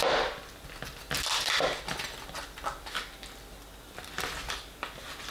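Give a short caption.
Metal cutlery scraping and digging in an aluminium foil tray, breaking up the baked dumpling topping of a steak pie: a series of sharp scrapes and crunches.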